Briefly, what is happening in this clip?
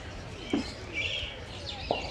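Many birds chirping together in an aviary, a steady scatter of short high calls.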